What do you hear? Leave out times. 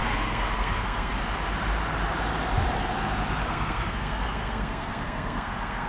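Road traffic.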